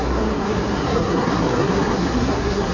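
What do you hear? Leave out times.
New York City subway train running along a station platform: a steady rumble of steel wheels on rail, with brief high wheel squeals now and then.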